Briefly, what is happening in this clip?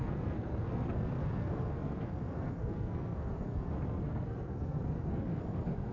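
Wind buffeting the microphone of a phone carried on a moving motorcycle: a loud, steady low rumble, with the motorcycle's running engine mixed in beneath it.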